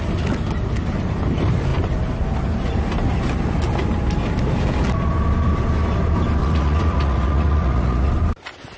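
Vehicle running: a steady low rumble with a faint whine above it, which cuts off suddenly about eight and a half seconds in. A few faint clicks and knocks follow.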